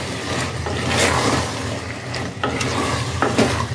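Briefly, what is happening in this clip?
A spatula scraping and stirring sliced raw potatoes into kheema (minced meat) masala in an aluminium pressure cooker pan as they are fried, in uneven strokes.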